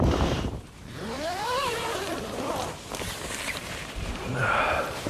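Nylon tent door being unzipped from inside and a person shifting about in the tent, with a short voice-like sound that rises and then falls in pitch about one and a half seconds in.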